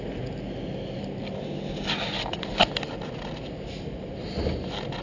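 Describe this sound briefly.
Steady low mechanical hum that swells and fades.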